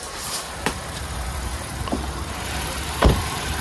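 A pickup truck's door shut with one loud, solid thump about three seconds in, after a couple of light clicks, over a low rumble.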